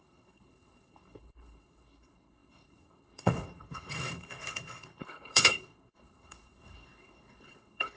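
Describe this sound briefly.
Wooden spoon stirring and scraping inside a metal pressure cooker of stew, with scattered knocks against the pot.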